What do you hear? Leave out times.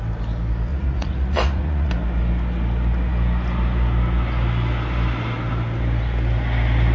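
Road traffic below.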